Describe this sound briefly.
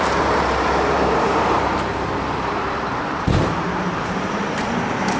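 Electric train approaching slowly through a station yard.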